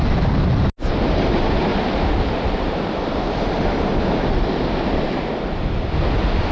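Steady wash of surf breaking on a beach, with wind noise on the microphone. The sound cuts out for an instant about half a second in, and the rumble is lighter after that.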